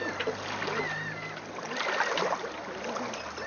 Lithuania, Dusetos, at the lake Sartai
at the lake Sartai, birds fighting for place on abandoned pontoon bridge, the sound of rusty pontoons, some old women chattering